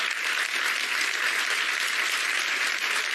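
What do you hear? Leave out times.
Studio audience applauding, a steady patter of many hands clapping.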